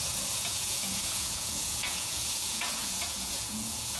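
Diced meat in red sauce sizzling on a hot flat-top griddle, stirred with metal spatulas that scrape and click against the steel a few times.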